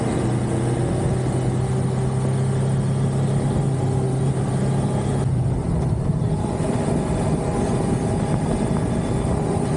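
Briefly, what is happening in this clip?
Motorcycle engine pulling away and riding on.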